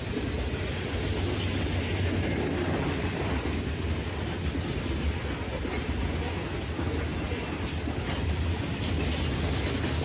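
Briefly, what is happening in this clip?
Freight train of covered hopper cars rolling past close by: a steady rumble of steel wheels on rail with clickety-clack as the wheels pass over the rail joints.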